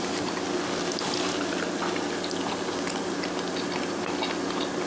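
A person chewing a bite of deep-fried burger, with small mouth clicks, over a steady low hum.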